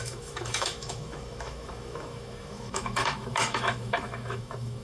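Scattered light clicks and taps of hands handling the plastic bobbin cover and parts of a Sew Simple mini sewing machine, with a cluster of sharper clicks about three seconds in, over a faint low hum.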